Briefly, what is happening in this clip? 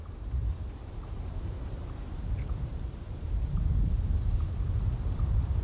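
Night-time outdoor ambience: a low, gusting rumble like wind buffeting the microphone for the first two-thirds, with faint steady high-pitched ringing throughout.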